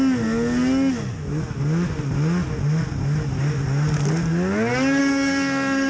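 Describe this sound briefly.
Snowmobile engine being ridden through deep snow, revving up and down over and over as the throttle is worked.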